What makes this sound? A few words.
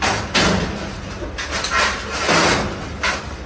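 sheet metal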